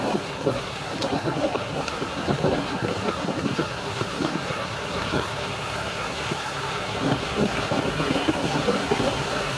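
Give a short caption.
John Deere 5045D tractor's three-cylinder diesel running steadily under load while its PTO-driven rotavator churns wet paddy mud, with irregular knocks and clatter throughout.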